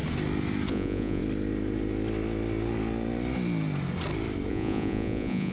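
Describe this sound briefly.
Kawasaki KX motocross bike's engine under riding load, its pitch climbing and dropping over and over as the throttle is worked around a dirt track.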